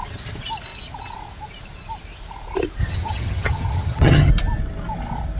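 An animal calling over and over in short chirps, about two a second, over a low rumble. A loud knock comes about four seconds in.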